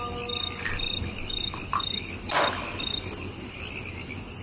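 A match struck once on a matchbox to light a cigarette: a single sharp scrape and flare about two seconds in, dying away within a fraction of a second. Under it, a steady high-pitched chirping pulses about twice a second.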